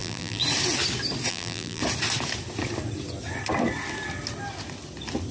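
Machete chopping into dry grass and brush, with crackling and rustling as the dry vegetation is pulled apart by hand: irregular sharp strikes roughly once a second, louder in the first half.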